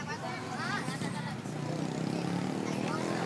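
Children and adults talking and calling out at once, over a steady low hum.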